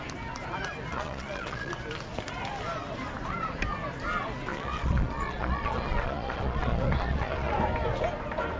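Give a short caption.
Ballfield crowd ambience.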